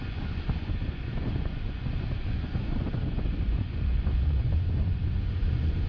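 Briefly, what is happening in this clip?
Steady low rumble of a car idling at a traffic light while cross traffic passes, with wind noise on the microphone.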